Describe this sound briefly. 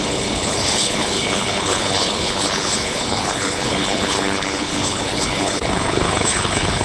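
MH-139A Grey Wolf helicopter, a twin-turboshaft machine, running with its rotors turning: a steady high turbine whine over the rotor's rush.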